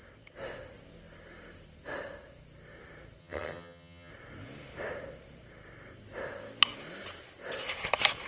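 Heavy, rhythmic breathing of a winded dirt-bike rider, a breath about every second and a half, over a dirt bike's engine idling low and steady. A few sharp clicks near the end.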